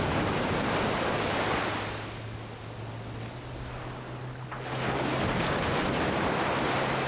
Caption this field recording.
Sound wave, In the beach, Zoom H6 +Rode NT4